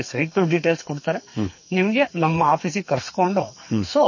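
A man's voice talking, with a thin, steady high-pitched whine underneath.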